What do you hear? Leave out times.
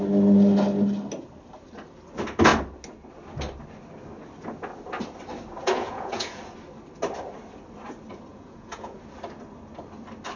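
Beko WM6103 washing machine early in its wash cycle.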